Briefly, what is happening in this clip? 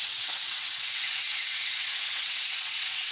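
Snakehead fish pieces frying in hot oil in a wok.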